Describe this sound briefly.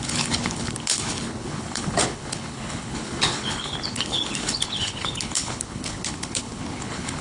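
Twig and birch-bark kindling burning in a steel fire pit, crackling with sharp pops scattered throughout as the fire catches.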